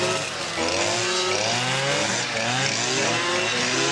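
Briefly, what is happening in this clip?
Two-stroke brush cutters (string trimmers) running, their engines revving up and down over and over as they cut through weeds and brush, with more than one machine going at once.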